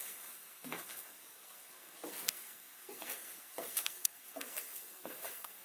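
Footsteps going down old wooden stairs, an irregular series of dull thumps about every half second to a second, with a few sharper clicks among them.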